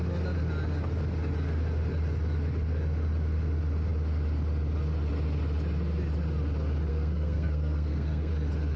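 Steady low drone of a motor vehicle's engine, with road noise from the moving vehicle. It comes in abruptly at the start and holds level throughout.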